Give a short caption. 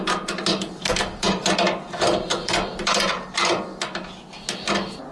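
Nut and lock washer being tightened onto a bolt with a small wrench.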